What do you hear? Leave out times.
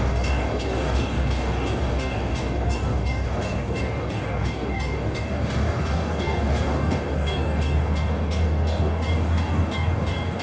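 Loaded freight cars (boxcars, centerbeam lumber flats and covered hoppers) rolling past close by.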